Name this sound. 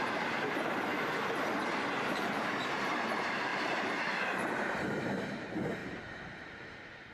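passenger train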